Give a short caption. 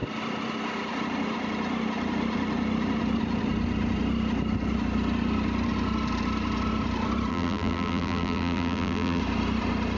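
Triumph Tiger 800 XRT's 800 cc three-cylinder engine idling steadily.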